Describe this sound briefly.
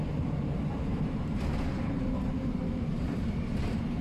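MAN Lion's City city bus under way, heard from inside the passenger cabin: a steady engine and drivetrain rumble with occasional rattles.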